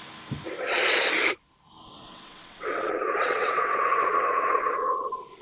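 A person breathing heavily close to the microphone: a short, sharp breath, then after a pause a longer breathy exhale carrying a thin tone that slowly falls.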